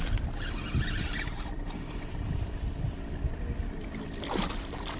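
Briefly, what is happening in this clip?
A small bass being reeled in to a kayak on a spinning reel, with a low wind rumble on the microphone.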